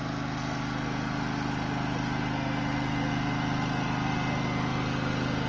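An engine running steadily at a constant speed, a low even hum with no revving.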